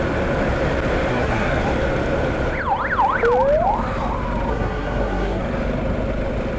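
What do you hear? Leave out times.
Motorcycle running at road speed: a steady engine drone with wind rushing over the microphone.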